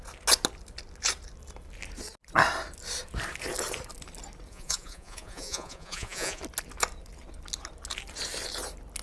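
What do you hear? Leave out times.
Close-up wet chewing and lip smacking with many short sharp mouth clicks, as a man eats a chicken leg in curry and rice with his hands, over a low steady hum.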